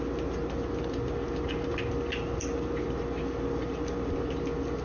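A cat nibbling at a crunchy treat held in the fingers: faint, scattered small clicks and crunches over a steady hum.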